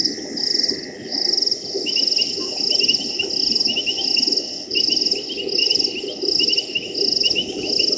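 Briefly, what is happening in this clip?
Night chorus of frogs and insects: a steady, rapidly pulsing high chirring, with a lower fast trill that comes and goes, over a dense low drone.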